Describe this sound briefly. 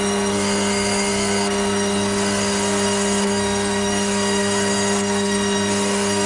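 Steady electrical hum made of several held tones.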